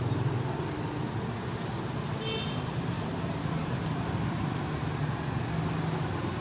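Steady street traffic rumble, with a brief high-pitched beep about two seconds in.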